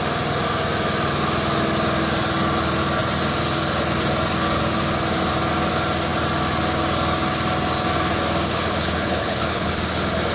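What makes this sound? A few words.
air compressor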